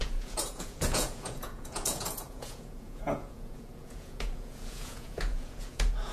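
A door and its padlocked metal hasp being handled: a scattered series of sharp clicks and light knocks, with some rustling and a few soft low thumps.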